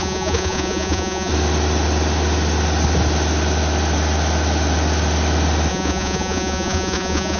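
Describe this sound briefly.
Bobcat S450 skid-steer loader's engine running steadily while its rotary broom sweeper attachment spins, scrubbing loose dust and grit off a gravel road base.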